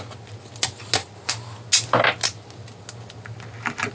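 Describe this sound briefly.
Scattered clicks, taps and rustles as a taped lithium-ion battery pack and its wires are handled and fitted into a 3D-printed plastic robot chassis, with a few louder sharp clicks.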